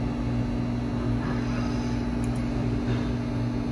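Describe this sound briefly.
Steady low electrical hum, with a few faint clicks from a handheld fibre optic stripper taking the coating off a fibre a little at a time.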